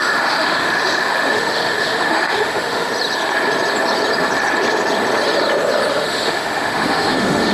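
Longboard wheels rolling fast over asphalt: a steady rumbling roll with a constant high tone running through it.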